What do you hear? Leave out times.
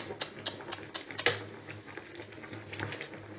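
Wild boar bone soup boiling hard in a large metal pot, a steady bubbling over a low hum.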